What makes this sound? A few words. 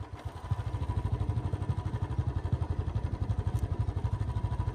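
engine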